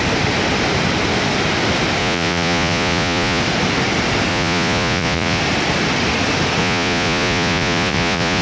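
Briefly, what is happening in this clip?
Waterfall pouring over rock ledges and into a pool, heard close up: a loud, steady rush of water.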